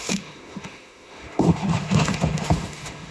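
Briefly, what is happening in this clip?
Toy monster truck rolling down a ramp of wooden craft sticks and grit, its plastic wheels giving a scatter of faint clicks, knocks and scrapes.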